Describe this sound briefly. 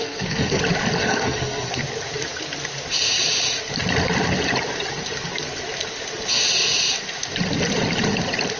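Scuba diver breathing through a regulator underwater: a short hiss on each inhale.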